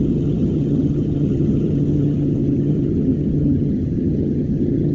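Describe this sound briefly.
Ocean surf breaking and washing up the beach, under a steady low rumble of wind buffeting the microphone.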